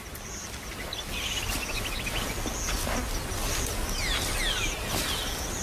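Small wild birds chirping and calling over a steady outdoor hiss. There is a quick run of short notes about one and a half seconds in, and several quick falling whistles a little past the middle.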